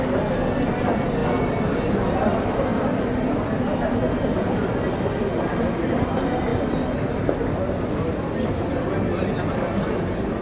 La Barraque, Ottignies-Louvain-la-Neuve, Belgique - Shopping center
I had to do it in aim to be complete, but this is tasteless. This is a vapid recording of the huge shopping center of LLN. There's 3 levels and I'm using escalator and lift. Beurk !